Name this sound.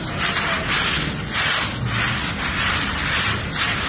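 rooster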